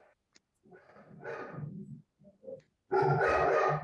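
A dog barking: faint sounds at first, then a loud short burst of barks near the end.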